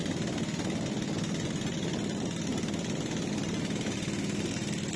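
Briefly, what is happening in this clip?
Small riverboat's engine running steadily under way, a constant drone.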